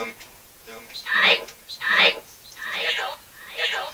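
Short fragments of whispered and half-voiced speech, a syllable or word at a time with brief gaps between.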